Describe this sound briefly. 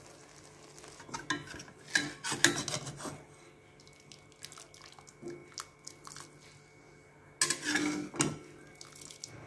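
A utensil scraping and clinking against a small metal wok as cooked instant noodles are stirred and lifted out into a bowl.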